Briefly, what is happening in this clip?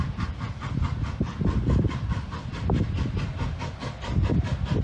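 Norfolk & Western 611, a J-class 4-8-4 steam locomotive, under power and drawing near: a steady run of exhaust chuffs with steam hiss, growing louder throughout.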